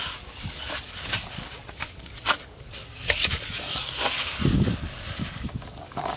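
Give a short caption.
A long-handled spade chopping into dry soil and earth being scraped and scooped, in irregular thuds, scrapes and a few sharp knocks.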